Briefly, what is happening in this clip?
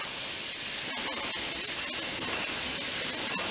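Glass-bottle rinser-filler-capper triblock on a beer bottling line running: a steady hiss of spray and air over a faint, regular machine clatter.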